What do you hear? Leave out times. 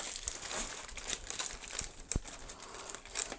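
Clear plastic bag crinkling and cardboard packaging rustling as a bagged cable is handled and pulled out of a cardboard insert: irregular crackling with a few sharp clicks.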